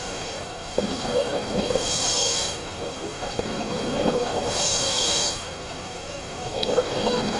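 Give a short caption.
Scuba diver breathing through a regulator underwater.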